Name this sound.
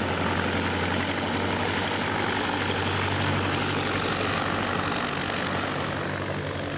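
aircraft engine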